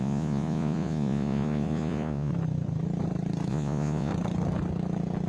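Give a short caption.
Motorcycle engine running steadily while riding a dirt forest track, with light rattles.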